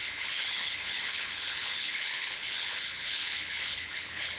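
Brushed electric motor and gear drive of an HSP 1:10 4WD RC drift car whirring as it drives across a tile floor, rising and falling in surges with the throttle.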